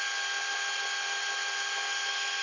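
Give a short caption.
Milling machine running with a steady multi-pitched whine as a 60-degree countersink in its spindle cuts the small tip off each tooth of a ratchet wheel, under flood coolant.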